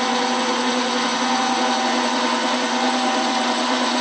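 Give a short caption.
CNC router spindle running steadily while its engraving bit mills traces into a copper-clad circuit board: a constant-pitch hum over a steady hiss.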